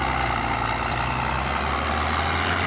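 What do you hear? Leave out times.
Fiat 110-90 tractor's turbo diesel engine running hard under full load while pulling a sled.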